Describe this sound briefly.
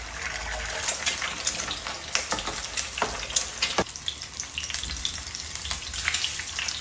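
Kitchen knife slicing a block of canned luncheon meat on a plastic cutting board, with scattered sharp taps of the blade on the board.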